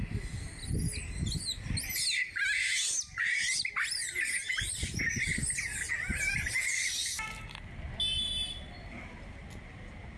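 Loud, rapid high chirping and squealing animal calls, fast warbling glides lasting about six seconds, over low thumps on the microphone. A shorter buzzy call follows near the end, above a faint steady high tone.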